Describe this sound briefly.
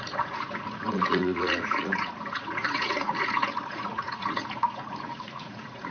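Water running from a kitchen tap into one basin of a double sink, filling it, to test whether a grease-clogged drain line backs the water up into the other basin.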